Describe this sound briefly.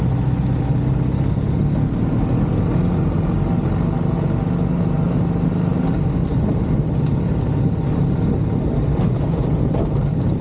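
A motor vehicle's engine running at a steady speed, a continuous low drone with no change in pitch.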